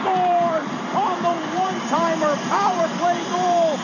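Ice hockey play-by-play commentator calling a goal in a raised, drawn-out voice over steady arena crowd noise.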